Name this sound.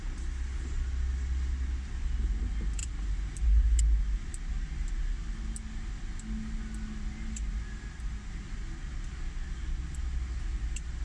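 background rumble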